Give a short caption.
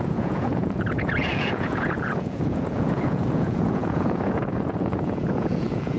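Strong wind buffeting the microphone, a loud, steady rushing that covers everything else.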